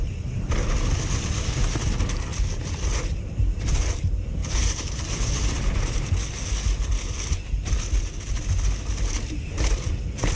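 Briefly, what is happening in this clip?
Mountain bike descending a dirt forest trail: tyres rolling over packed dirt and dry fallen leaves, under steady heavy wind rumble on the bike-mounted microphone.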